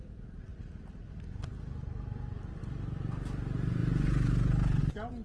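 A small motorbike engine running and growing steadily louder, as if drawing near. It cuts off abruptly a little after four and a half seconds in.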